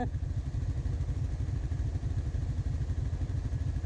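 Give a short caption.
Quad bike (ATV) engines idling at close range: a steady, low, pulsing rumble.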